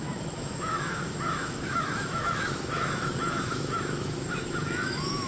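Animal calls: a rapid string of short, high, wavering calls, then one arched call near the end, over a steady low background noise.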